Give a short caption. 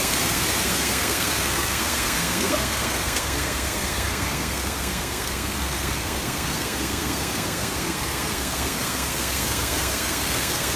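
Artificial waterfall pouring into a pond: a steady rush of falling water.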